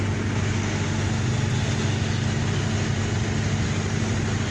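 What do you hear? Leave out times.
Steady low mechanical motor hum over a constant rush of outdoor noise.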